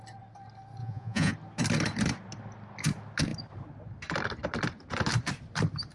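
Metal parts of an M240 machine gun clicking and clacking as they are handled and fitted by hand: a string of irregular sharp clicks, several close together in places.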